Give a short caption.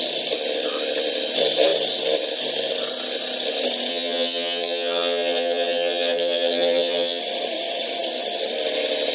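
Central Machinery benchtop belt sander running while a knife blank is held against the belt to grind its profile: a steady hissing grind that swells and eases slightly as the pressure changes.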